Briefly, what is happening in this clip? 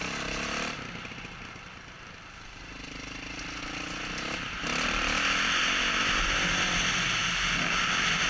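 Dirt bike engine, heard from the rider's helmet camera, revving hard along the track and backing off the throttle a few times.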